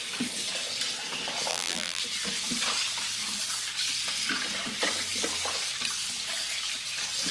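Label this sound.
water tap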